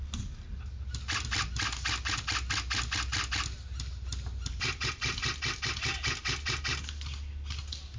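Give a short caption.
Airsoft rifle firing rapid strings of shots.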